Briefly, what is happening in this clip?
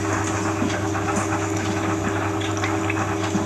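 Beko front-loading washing machine on a 60 °C eco wash: the drum tumbles a sudsy load of towels, with water sloshing over a steady motor hum and small clicks.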